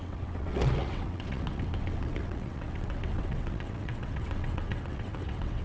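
A small wooden hand burnisher rubbed back and forth along the dampened edge of a leather piece: a faint, fast run of small scratchy ticks. It is burnishing the edge, flattening the leather fibres so the edge turns smooth and shiny.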